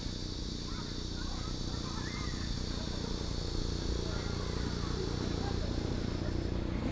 頭城鎮城北里, Yilan County - In Sports Park
In Sports Park, Birdsong, Very hot weather, Traveling by train, Child's voice